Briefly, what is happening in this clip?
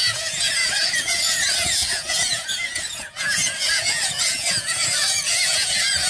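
A large flock of Arctic terns calling in a feeding frenzy: a dense, continuous chatter of many overlapping high-pitched calls, with a low rumble underneath.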